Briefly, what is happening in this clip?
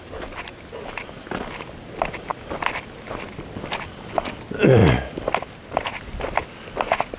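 Footsteps crunching on a gravel road at a steady walking pace.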